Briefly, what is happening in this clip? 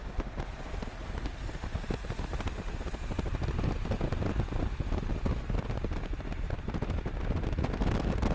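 Road and wind noise in a moving car, with dense crackling from wind buffeting the microphone.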